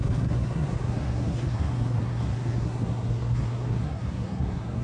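City street traffic, with a heavy vehicle's engine running in a low, steady hum that fades out about four seconds in, over general road noise.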